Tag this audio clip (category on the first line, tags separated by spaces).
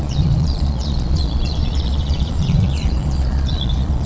Soundscapes > Nature
ambience birds field recording nature